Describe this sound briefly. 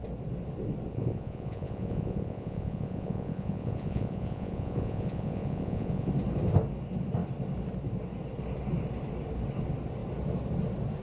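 KTX train running at speed, a steady low rumble heard inside the passenger car.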